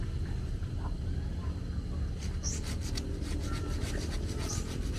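Hand pruning saw cutting an apple tree branch: runs of short rasping strokes about halfway through and again near the end, over a steady low rumble.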